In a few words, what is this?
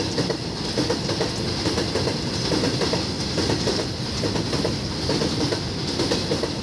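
freight train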